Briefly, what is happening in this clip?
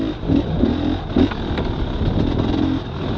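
Dirt bike engine running on a trail ride, its pitch rising and falling with the throttle and frequent short loud surges throughout.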